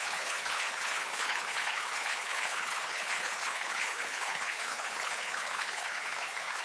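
A large audience applauding steadily in a theatre: a dense run of many hands clapping that dies away near the end.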